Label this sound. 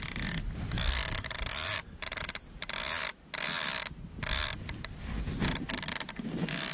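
fly reel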